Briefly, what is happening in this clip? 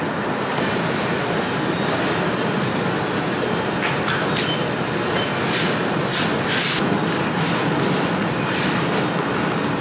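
Steady rushing background noise of a factory assembly hall.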